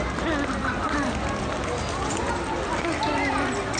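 Street ambience: faint voices of people nearby, with a few sharp clicks typical of footsteps on stone paving.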